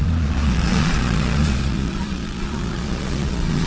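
Steady low hum under a faint rushing noise that swells about a second in and then eases off.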